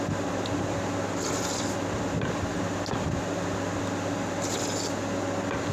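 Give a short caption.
Eating rice porridge with a metal spoon: a few short hissy slurps as spoonfuls are taken, and several light clicks of the spoon against the bowl, over a steady background hum.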